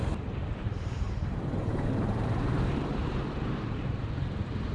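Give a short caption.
Motorcycle engine running steadily while riding on the road, with wind noise on the microphone.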